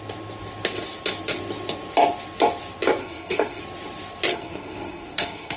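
Stir stick scraping and tapping against the inside of a paint cup, scraping out the leftover acrylic pouring paint. Faint, irregular sharp clicks and scrapes, coming closer together near the end.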